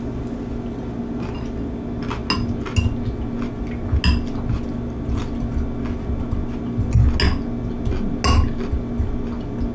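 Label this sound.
fork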